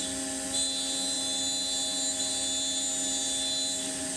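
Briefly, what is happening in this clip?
C.R. Onsrud CNC router's spindle running with its bit milling an HDPE sheet: a loud, steady machine whine made of several held tones. The highest tone briefly drops out a few times as the cut goes on.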